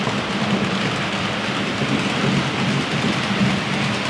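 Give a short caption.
HO-scale model train of red double-deck coaches running along the layout's track: a steady rolling noise of small wheels on the rails, growing slightly louder later on.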